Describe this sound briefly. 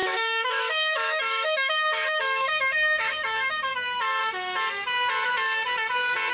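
Multi-tone telolet horn playing a tune.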